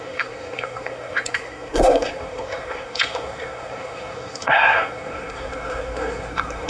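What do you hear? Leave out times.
Close-up eating sounds: a person chewing fried chicken and rice by hand, with scattered wet mouth clicks and smacks.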